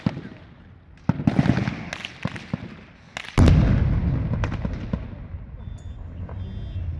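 Gunshots during a cash-in-transit heist: a string of sharp cracks with a rapid cluster about one and a half seconds in. A heavier bang comes about three and a half seconds in, followed by a long low rumble.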